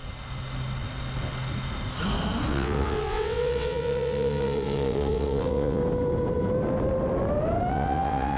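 A 7-inch FPV quadcopter's brushless motors and three-blade propellers whining. A low steady hum at first, then about two seconds in the pitch rises sharply as the throttle comes up. It holds, then climbs again about three-quarters of the way through.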